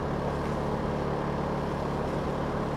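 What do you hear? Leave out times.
Kymco Downtown 350i scooter's single-cylinder engine running at a steady note.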